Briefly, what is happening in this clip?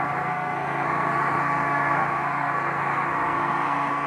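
KD 580 WG Pro mini rice milling machine running steadily under load while it mills rice, a constant mechanical drone with a steady hum, as milled rice streams out of its chute.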